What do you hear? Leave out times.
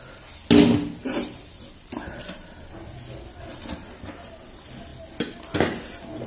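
Metal dishes knocking and clinking on a table.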